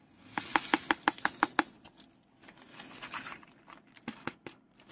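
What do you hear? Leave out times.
Crinkling of plastic as a bag and tray of square resin diamond-painting drills are handled.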